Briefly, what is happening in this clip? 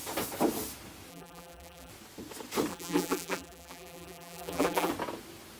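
Cardboard toy box being handled and turned over in the hands.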